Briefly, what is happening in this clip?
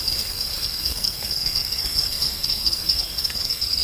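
Night insects calling steadily: one continuous high shrill with many short, irregular chirps over it. A few faint, sharp clicks stand out.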